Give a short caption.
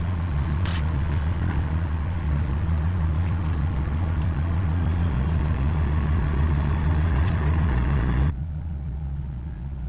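1977 Mercury Grand Marquis V8 running at low speed as the car pulls away, turns around and comes back: a steady low engine rumble.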